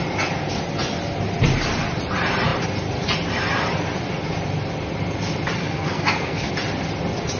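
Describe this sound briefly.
Feeder of an automatic thick-film screen printing machine running: a steady machine hum with frequent sharp clicks and short hisses as the loader takes substrates from the rotary magazine and sets them on the conveyor.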